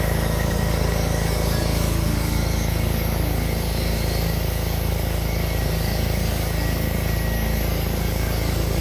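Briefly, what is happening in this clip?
Small portable petrol generator engine running steadily at constant speed, powering the welding and grinding work.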